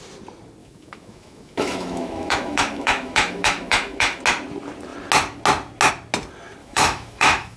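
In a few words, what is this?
blacksmith hammer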